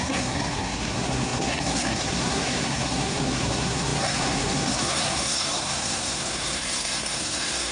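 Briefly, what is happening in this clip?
Homemade engine-powered bandsaw mill running steadily while its blade cuts through teak. The steady drone dips briefly a few times.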